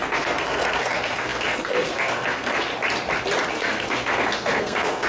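Small audience applauding: many hands clapping in a dense, uneven patter after a stand-up set ends.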